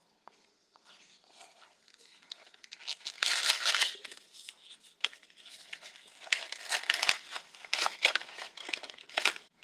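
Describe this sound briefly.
Thin paper-card product box being opened by hand. A few light clicks come first.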